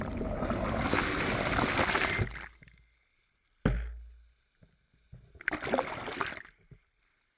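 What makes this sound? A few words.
water splash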